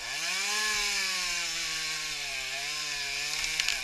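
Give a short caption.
Stihl MS 192 T top-handle two-stroke chainsaw revved up and cutting through a tree limb in two runs.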